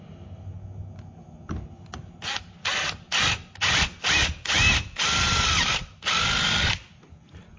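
DeWalt 20V cordless impact driver fitted with a 1/4-inch drill bit, drilling a hole through a trolling-motor shaft. It runs in a string of short trigger bursts, two of them longer, with the motor's whine rising as it spins up, then two brief blips near the end.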